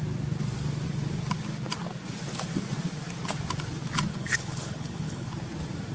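Sharp little splashes and drips of water as a swimming macaque comes up to the surface, over a steady low hum.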